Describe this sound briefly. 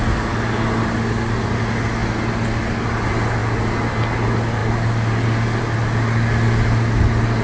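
A motor vehicle's engine running with a steady low hum over road and wind noise.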